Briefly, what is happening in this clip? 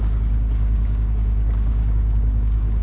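Sailing yacht's inboard engine running steadily under power, a low, even drone that does not change.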